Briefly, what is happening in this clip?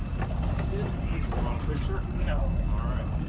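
Steady low rumble of a charter fishing boat under way, its engine running with wind on the microphone, overlaid by scattered clicks and knocks of tackle being handled and faint, indistinct voices.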